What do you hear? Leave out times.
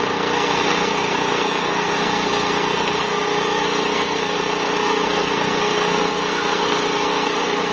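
Small petrol engine of a firefighters' hydraulic rescue-tool power unit running steadily at a constant speed.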